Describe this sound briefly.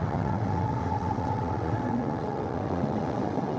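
Freightliner Class 70 diesel locomotive 70004 approaching and passing with a long container freight train.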